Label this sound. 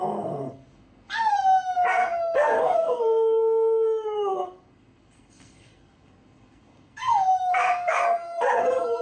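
dog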